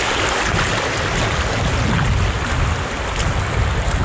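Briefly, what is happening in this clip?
Steady rush of flowing mountain water, with wind gusting on the microphone as an uneven low rumble.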